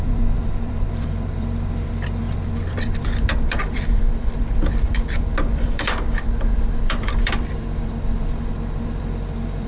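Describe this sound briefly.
Diesel tractor engine idling steadily, with scattered sharp knocks and scrapes as a wooden-handled tool rakes rotten grain and debris out of a grain cart's steel auger sump.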